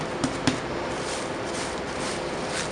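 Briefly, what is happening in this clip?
Hands pressing and punching down a ball of proofed bread dough on a wooden board to knock the air out.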